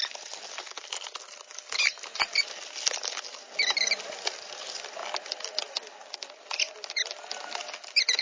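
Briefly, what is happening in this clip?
Doll packaging being handled: a rapid run of clicks and short high squeaks from cardboard and plastic as a doll is worked free of its backing card.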